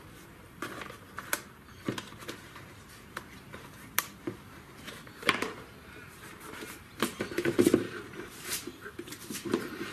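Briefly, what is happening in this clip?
Irregular plastic clicks, knocks and rattles from a welding helmet being handled on a wooden table while its auto-darkening lens cartridge is unclipped and taken out. There are a few heavier knocks against the table along the way.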